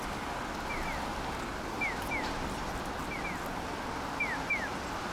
pedestrian crossing, near river, Gojo, Kyoto - crossings sonority
traffic signals, cars, mopeds, people, river ...